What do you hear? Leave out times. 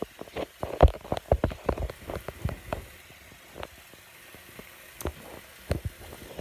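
Bathroom faucet running into a sink of foamy, soapy water, with an irregular scatter of sharp clicks and knocks over it.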